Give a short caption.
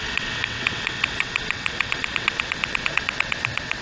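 A run of short, sharp clicks over a steady hiss.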